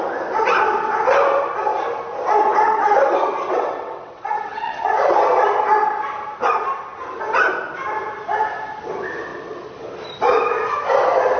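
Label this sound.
dogs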